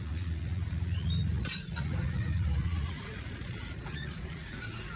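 Low, uneven rumble of wind and handling on a phone microphone carried while walking, with a short rising squeak and then a sharp click a little under two seconds in.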